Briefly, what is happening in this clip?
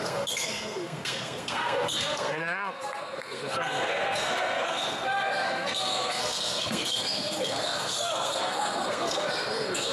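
A basketball bouncing on a hardwood gym floor during live play, with the voices of players, coaches and spectators echoing in a large hall.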